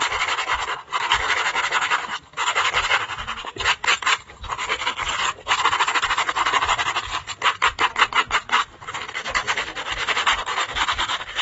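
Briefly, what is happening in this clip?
Rapid back-and-forth hand scrubbing of a rusty steel rod, in uneven runs of quick strokes with short pauses.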